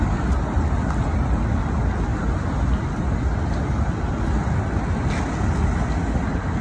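Steady road traffic on a wide city avenue: cars and other vehicles passing, an even noise strongest in the low range with no single loud event.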